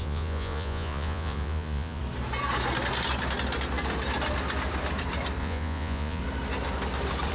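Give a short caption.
Heavy diesel construction machinery, bulldozers and dump trucks, running continuously.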